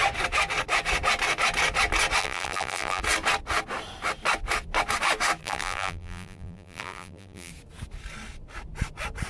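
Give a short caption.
Hacksaw cutting through a plastic drain pipe with rapid, even back-and-forth strokes that grow louder as the cut deepens.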